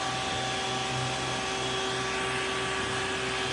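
Isuzu water tanker truck's pump running while its roof water cannon sprays a jet: a steady loud hiss with a constant whine and a low throb pulsing about three times a second.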